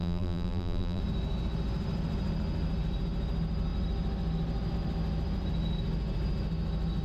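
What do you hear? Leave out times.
Helicopter in flight heard from on board: a loud, steady drone of rotor and engine, with a thin high whine running through it.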